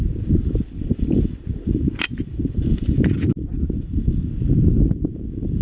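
Soybean plants brushing and rustling against someone walking through a dense field, with wind buffeting the microphone. A sharp click about two seconds in.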